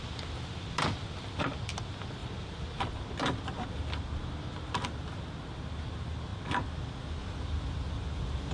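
Plastic fan shroud pieces of an E39 BMW 5 Series being fitted back into place, giving a handful of sharp plastic knocks and clicks, the loudest about half a second in, over a steady low rumble.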